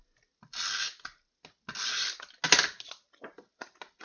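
Handheld adhesive runner drawn across the back of a cardstock layer in three short strokes, then a few light taps and paper rustles as the layer is handled and set down.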